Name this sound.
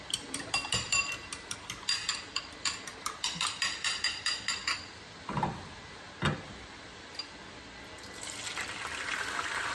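eggs frying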